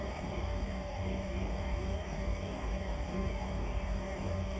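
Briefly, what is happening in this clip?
Small propeller airplane's piston engine and propeller droning steadily in level cruise, over a constant rush of air.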